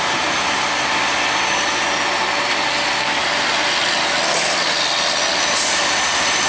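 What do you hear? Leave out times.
Heavy machinery running steadily: a continuous engine noise.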